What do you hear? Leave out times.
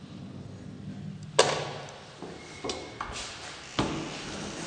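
Old Graham Brothers traction elevator arriving with a low hum.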